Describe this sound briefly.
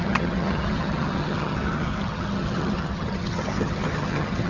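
A boat engine running at a steady pitch, with wind noise on the microphone.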